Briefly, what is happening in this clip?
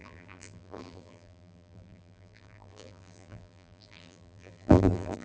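Kitchen utensils working food: a spoon scraping wet canned fish out of a tin and a ladle dishing cooked chicken from a pot, heard as scattered soft clicks and scrapes.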